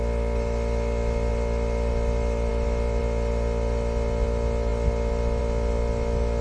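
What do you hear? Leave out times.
Steady hum of a McGraw 8-gallon oil-free air compressor running while air is fed through a chuck into a tire valve stem, with barely any hiss from the valve, which the owner thinks is clogged.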